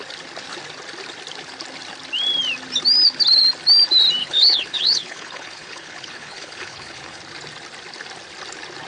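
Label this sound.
songbird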